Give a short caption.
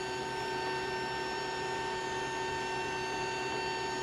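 Steady engine drone: a low hum under several held whining tones, with no rise or fall.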